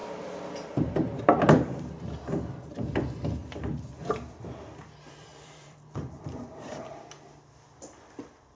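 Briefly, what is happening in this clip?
Clunks, scrapes and rattles of heavy steel machine parts being handled as a chuck is fitted onto a dividing head on a lathe's cross slide.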